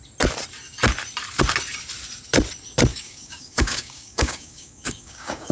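Metal digging blade chopping repeatedly into dry soil: about nine sharp strikes, roughly two a second, then a few lighter taps near the end.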